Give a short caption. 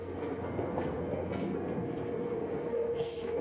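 Seibu 2000 series electric train heard from inside the car.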